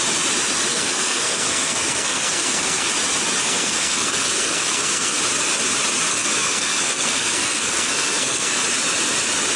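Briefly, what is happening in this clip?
Waterfall pouring over a tall rock cliff into a pool: a steady, unbroken rush of falling water.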